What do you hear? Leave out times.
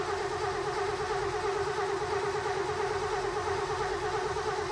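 1937 Terraplane Six's flathead straight-six turned over steadily on its starter motor with the ignition coil removed, so it spins without firing. The cranking starts abruptly and goes on unbroken, drawing fuel up to the carburettor before the first start.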